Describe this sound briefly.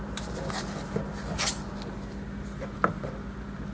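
Kittens scrabbling in and on an empty cardboard cereal box: irregular scratches, rustles and taps of the cardboard under their paws.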